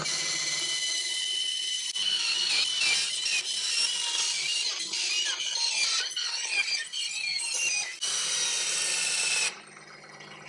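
Benchtop band saw cutting through an aluminium motor-shaft extrusion: a steady, high-pitched metal-cutting hiss over the saw motor's hum. About nine seconds in it drops to a much quieter run.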